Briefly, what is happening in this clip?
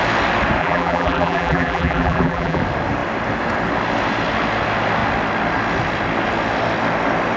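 A twin-engine turboprop floatplane's engines run steadily as it taxis on the water.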